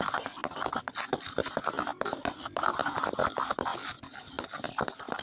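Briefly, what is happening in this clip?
Tint brush stirring and scraping a hair-colour mixture in a clear plastic tub.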